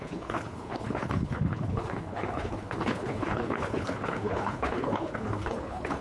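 Indistinct chatter of several footballers mixed with the many short clicks and scuffs of boot studs on a concrete path as the players file past close by.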